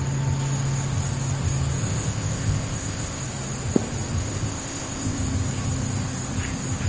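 Insects calling in a steady high-pitched drone, over a low hum, with a single short click about four seconds in.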